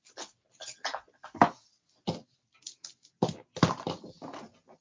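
Irregular light knocks, taps and clicks of small objects being handled and set down on a desk, about a dozen over a few seconds, the loudest in the middle.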